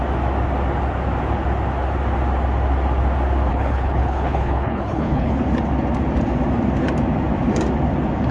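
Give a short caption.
Steady cabin noise of a Boeing 757 in flight.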